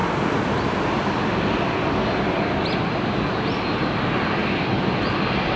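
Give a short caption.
Boeing 787-8 jet engines after landing.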